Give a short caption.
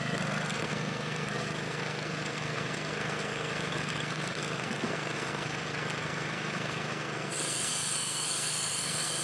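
Gold dredge's engine and air compressor running steadily, with compressed air hissing from a hookah regulator being purged into a plastic bag.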